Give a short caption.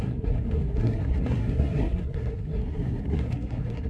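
Inside a vehicle driving on a dirt road: steady low engine and tyre rumble.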